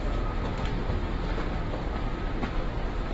Liujia Station, 新竹縣竹北市 - Walk at the station
Walk at the station, From the station platform, To the hall, To export direction
Hsinchu County, Taiwan, 17 January